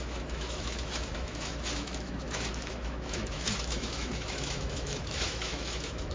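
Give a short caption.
Electric fan running steadily: a constant low hum under an even airy hiss.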